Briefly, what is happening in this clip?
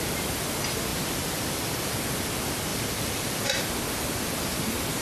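Campfire burning over a steady loud hiss.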